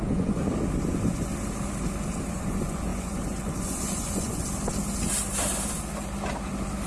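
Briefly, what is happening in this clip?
Diesel engine of a backhoe loader running steadily as it digs into a pile of crushed-stone sub-base.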